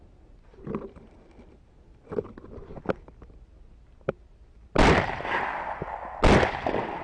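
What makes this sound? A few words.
rifle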